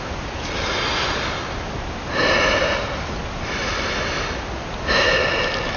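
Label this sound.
breathing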